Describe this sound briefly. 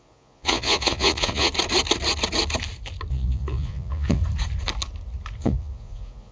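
Folding hand saw cutting through a dead log in bouts of rapid back-and-forth strokes.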